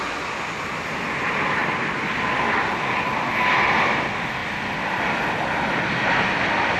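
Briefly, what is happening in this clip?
Jet airliner passing.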